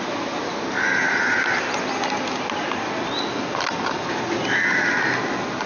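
A crow cawing twice, harsh calls about half a second in and again about four and a half seconds in, over a steady faint hiss. A few sharp clicks are heard in between, the loudest about three and a half seconds in.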